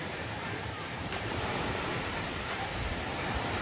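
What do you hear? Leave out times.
Waves washing onto a sandy beach, a steady wash of surf with wind rumbling on the microphone.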